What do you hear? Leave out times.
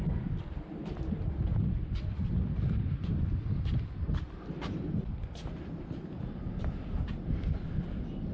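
Wind buffeting the microphone in an uneven low rumble, with scattered faint clicks and knocks.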